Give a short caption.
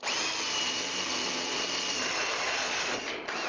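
Makita 18 V cordless drill boring a spot-weld hole through a sheet-steel floor pan: a couple of short blips of the trigger.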